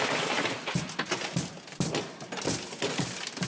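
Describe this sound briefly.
A car side window of tempered glass shatters under a center punch.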